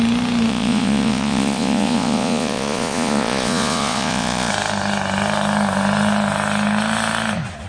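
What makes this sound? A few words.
pickup truck engine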